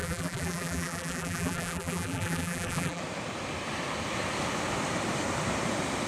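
A steady outdoor rumble. About three seconds in it changes abruptly to the even wash of surf breaking on a sandy beach.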